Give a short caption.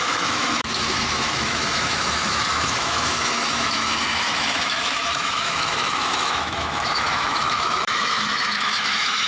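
Battery-powered Trackmaster toy engine with a high-speed motor running at speed on plastic track: a steady whirring and rattling of motor and gears.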